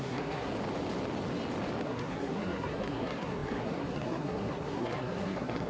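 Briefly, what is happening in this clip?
An Indian Railways EMU local train running at speed, heard on board: a loud, steady rumble of wheels on the rails, with wind on the microphone.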